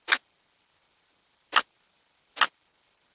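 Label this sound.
mouse click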